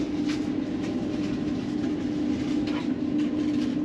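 Steady rumble of a ferry's engines and machinery heard inside the ship, with a constant low hum.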